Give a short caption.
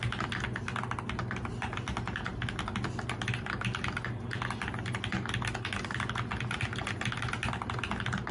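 Typing on an FL-Esports MK870 tenkeyless mechanical keyboard with lubed Gateron Milky Yellow linear switches, PBT Cherry-profile keycaps and foam and tape mods.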